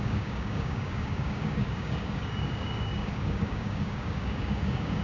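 Interior running sound of a JR West 223 series 2000-subseries electric multiple unit at speed: a steady low rumble of wheels on rail and running gear, with a faint high steady whine from about one and a half seconds in.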